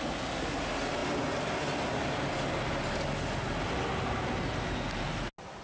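Diesel engine and tyre noise of a heavily loaded light truck passing close by, over steady road traffic. About five and a half seconds in, the sound cuts out for an instant, then road traffic carries on a little quieter.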